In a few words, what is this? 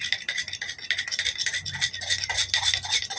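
fire roll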